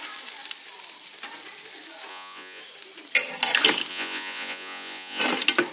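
Kitchen cooking sounds: a steady sizzling hiss, with two short spells of utensils clattering against cookware, about three seconds in and again near the end.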